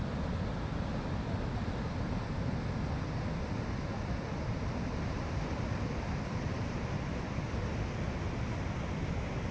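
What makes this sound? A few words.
waterfall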